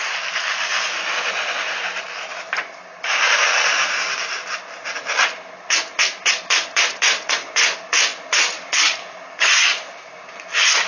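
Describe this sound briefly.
A sharpened kitchen knife slicing through hand-held sheets of paper and newspaper as a test of its edge. There are two long continuous slicing strokes.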